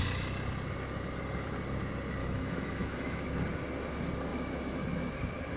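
Steady running noise of a Suzuki Burgman 650 parallel-twin maxi-scooter under way, engine and rushing air blended into an even, low rumble.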